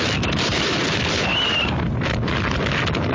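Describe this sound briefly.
Wind buffeting the microphone over the steady running of a scooter at road speed.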